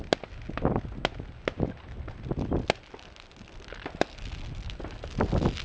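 Fireworks going off: irregular sharp bangs and cracks from firecrackers and rocket bursts, some near and some farther off, with a dull rumble about five seconds in and a short high whistle near the end.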